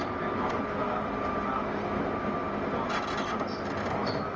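Cabin running sound of a JR 201 series thyristor-chopper electric train, heard from inside a motor car: a steady rumble of wheels and traction equipment with a few faint steady tones. About three seconds in come a few sharp clicks, then a couple of brief high squeaks.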